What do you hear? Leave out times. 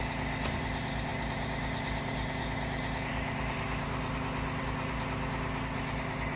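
Engine of a propane-fuelled Heli 5000 lb pneumatic-tyre forklift running steadily at low revs.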